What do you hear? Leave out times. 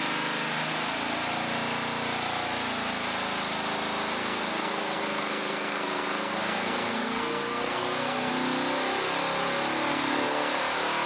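521-cubic-inch big-block Chevrolet marine V8 on an engine dyno making a pull.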